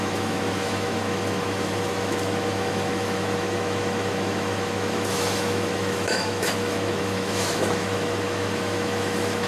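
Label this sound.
spray can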